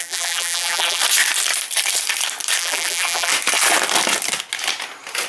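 Foil wrapper of a Panini Prizm basketball card pack crinkling as it is torn open by hand. A dense crackle lasts about five seconds, followed by a few lighter rustles near the end.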